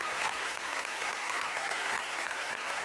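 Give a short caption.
A congregation applauding steadily.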